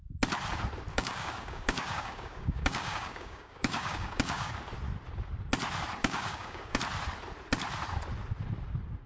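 Semi-automatic rifle-style long gun firing about ten shots in quick, uneven succession, with a short pause in the middle. Each shot is followed by a long echo.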